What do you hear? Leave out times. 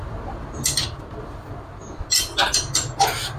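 Steel ring spanner clicking against the oil drain bolt of a Honda CD70 engine as the bolt is turned and tightened by hand.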